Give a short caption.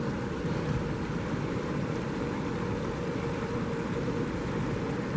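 Shallow river water rushing steadily over a stony bed past ice floes.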